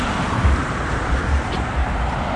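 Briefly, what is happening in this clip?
Road traffic on a wet street, car tyres hissing, with gusts of wind rumbling on the microphone.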